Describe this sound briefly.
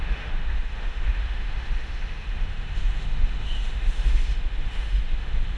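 Riding noise from a bicycle in city traffic: wind rumbling steadily on the microphone over a continuous hiss of tyres and passing vehicles.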